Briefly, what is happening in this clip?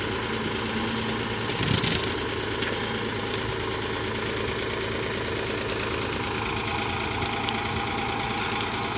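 Sonalika DI 42 tractor's diesel engine running steadily as it drives the hydraulics of a backhoe attachment digging and loading soil. Occasional short knocks come from the backhoe working.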